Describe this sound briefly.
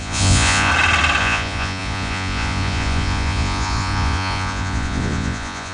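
Toyota MR-S's 2ZZ 1.8-litre four-cylinder engine running with a rattling knock, 'kata-kata', the sound of a failed crankshaft bearing.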